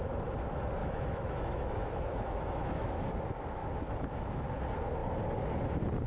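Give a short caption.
Wind rushing over the microphone at high downhill speed over a steady rolling rumble from longboard urethane wheels on rough asphalt.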